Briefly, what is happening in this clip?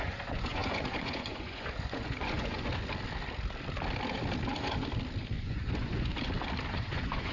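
Mountain bike riding fast down a loose dirt and gravel trail: wind noise on the microphone over the tyres rolling on gravel, with frequent knocks and rattles from the bike over bumps.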